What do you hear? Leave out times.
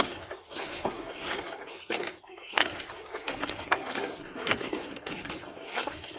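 Footsteps crossing a bamboo footbridge, the loose bamboo poles clicking and rattling underfoot in an irregular run of small knocks.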